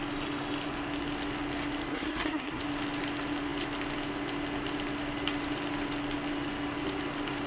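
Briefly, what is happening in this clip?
Steady hum of an induction cooktop's cooling fan, with a faint crackle from bitter gourd slices cooking in the pan.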